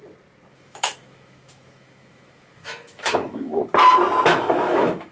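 A single sharp click about a second in, then, after a quiet stretch, a couple of seconds of loud scraping and rustling handling noise on a workbench.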